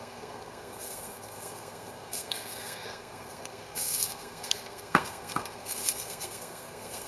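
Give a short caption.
Sugar sprinkled from a ceramic soup spoon onto fish, pork belly and tofu in a stainless steel pot: soft rustling patters of falling grains, with a few light clicks of the spoon, over a steady low hum.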